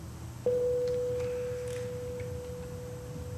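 A single clear note plucked on an amplified electric string instrument about half a second in, ringing out and slowly fading, over a steady low hum.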